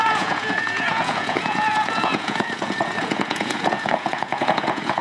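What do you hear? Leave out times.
Several voices shouting calls over one another, over rapid popping of paintball markers firing.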